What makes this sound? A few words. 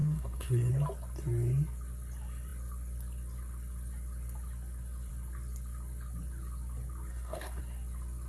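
lock pick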